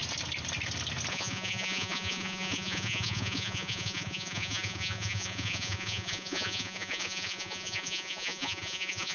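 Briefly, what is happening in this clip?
Battered meat kebab pieces deep-frying in hot oil in a steel kadai: a steady crackling sizzle.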